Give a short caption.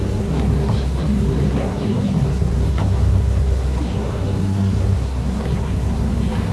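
Small waves lapping at a lake shore.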